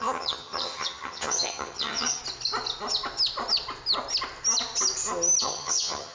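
Newly hatched country-chicken chick peeping as it is picked up by hand: a fast run of short, high, falling peeps, two or three a second. A hen clucks lower alongside.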